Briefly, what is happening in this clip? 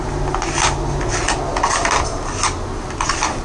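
Hard plastic parts of a dog puzzle feeder clicking and clattering as fingers slide its covers and turn its disc. The clicks are irregular and sharp, some in quick clusters.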